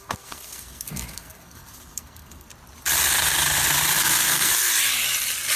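Saker 4-inch 20 V cordless mini electric chainsaw switching on about halfway through and running loud and steady with a low hum as its chain cuts through a small sapling near the ground, dipping briefly near the end. Before it, a couple of sharp knocks and light rustling in the brush.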